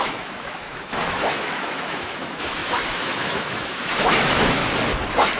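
Small sea waves washing and splashing over shoreline rocks, with wind buffeting the microphone. The wash swells louder about three and a half seconds in.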